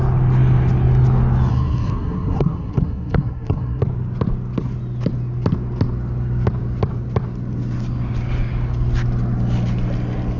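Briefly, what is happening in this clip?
A rubber mallet repeatedly tapping a marble paver down to seat it snug in its bed.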